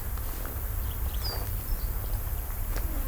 Tempelhofer Feld, Berlin, Deutschland - quiet summer morning with helicopter
revisiting the poplar trees on former Tempelhof airfield. hot and quiet summer morning, crickets in the high grass, no wind, the slowly increasing deep drone of an approaching helicopter hits my microphones.
(Sony PCM D50, DPA4060)
27 July 2013, 09:50